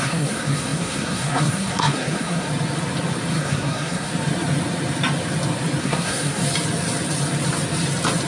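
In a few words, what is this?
frying pan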